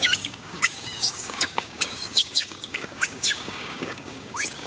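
A young monkey squealing and screaming over and over, high-pitched arching cries about twice a second.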